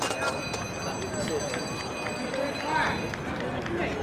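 Indistinct voices of people talking at a track meet, with a couple of sharp clicks right at the start. A set of faint, steady high-pitched tones runs underneath and stops about three seconds in.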